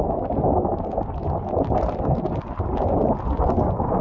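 Strong hurricane wind gusting over the microphone: a loud, uneven rumble of wind noise that rises and falls with the gusts.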